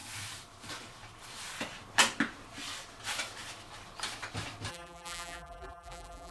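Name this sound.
handling noise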